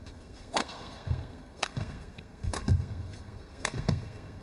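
Badminton rally: sharp racket strikes on the shuttlecock about once a second, with dull thuds of the players' footwork on the court in between.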